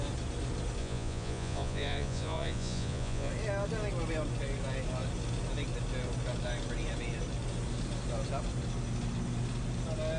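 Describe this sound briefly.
Combine harvester running steadily while cutting wheat, a constant low drone of engine and threshing gear heard from inside the cab.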